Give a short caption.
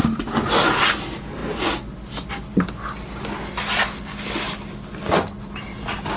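Steel notched trowel scraping thin-set mortar onto shower-wall backer board: a run of irregular rasping strokes with occasional sharper clicks as the trowel meets the board.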